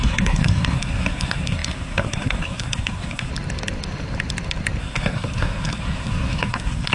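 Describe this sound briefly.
Wind and sea noise on a small fishing boat in rough water, with irregular sharp ticks and knocks throughout.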